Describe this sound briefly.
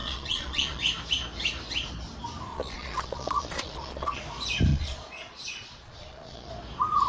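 Small birds chirping and warbling in short repeated phrases.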